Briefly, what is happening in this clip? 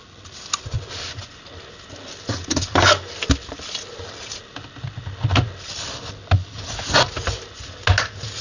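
Plastic snap clips of an Acer Aspire notebook's case clicking into place as its edges are pressed shut, a run of irregular sharp clicks and small handling knocks.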